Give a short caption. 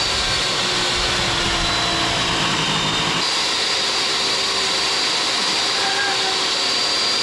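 Portable table saw and its shop vacuum dust collection running steadily while a long mahogany board is fed through to cut a groove for glass. The saw's high whine wavers in pitch a few times as the blade takes the cut.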